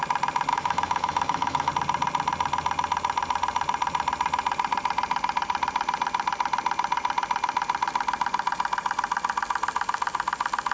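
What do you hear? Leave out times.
Small hot air engine with a glass cylinder running steadily, its crank and linkage making a rapid, even mechanical ticking.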